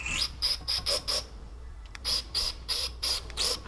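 Aerosol can of brake cleaner sprayed through its straw down a freshly tapped threaded hole in short hissing bursts, flushing the metal shavings out of the threads. There are about five quick bursts, a short pause about one and a half seconds in, then about seven more.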